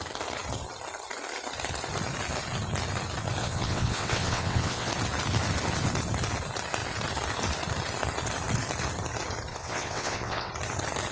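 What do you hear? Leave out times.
Steady rain falling on a wet road, foliage and flooded rice paddies, with a low rumble underneath that comes and goes.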